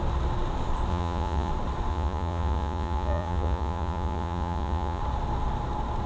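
Steady low engine and road rumble heard from inside a vehicle's cab while driving on wet asphalt in light rain, with a steady high hum running alongside.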